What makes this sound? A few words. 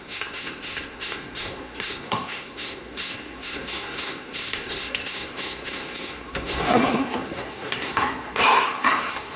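spray can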